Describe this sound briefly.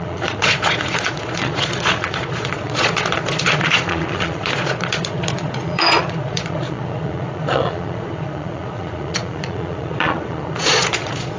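Scattered clicks and knocks of plastic kitchen containers being handled and set down on a wooden table.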